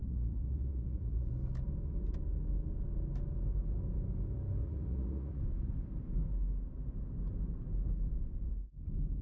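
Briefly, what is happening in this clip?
Opel Corsa C's 1.0-litre three-cylinder petrol engine and road noise heard inside the cabin. The sound eases off while the car slows.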